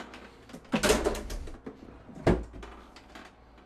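Plastic lid of an Igloo 28-quart thermoelectric cooler being handled and shut: a short rattle of handling about a second in, then the lid closing with a single thump about two and a half seconds in.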